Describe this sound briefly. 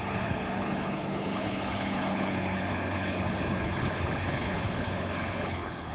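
Mahindra Getaway pickup's engine running steadily under load as it drives through soft sand.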